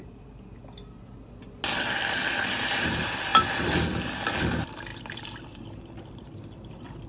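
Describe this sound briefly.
Beef brisket sizzling as it is browned in a hot earthenware pot and stirred with a wooden spatula.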